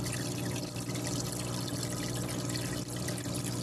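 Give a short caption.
Water trickling and splashing steadily into a fish tub, over a steady low hum.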